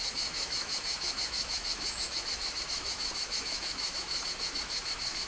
Route de Tavernes, Barjols, Frankreich - summer (lunchtime) at the creek
at the creek: cicadas, aeroplane removed, cars removed, now and then some birds.